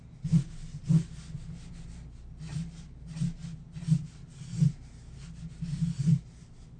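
Felt-tip marker being dragged across paper in a series of quick, uneven strokes while colouring in a drawing, each one a short rubbing squeak.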